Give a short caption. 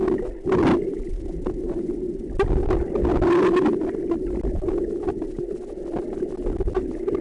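Muffled underwater sound from a submerged camera: a steady low hum over rumbling water noise, with a few short knocks.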